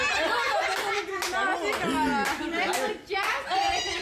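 Several people laughing and talking together, with about six sharp hand claps mixed into the laughter from about a second in.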